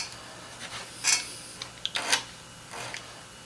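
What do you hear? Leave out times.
Metal frets on a cigar box guitar neck being crowned with a file.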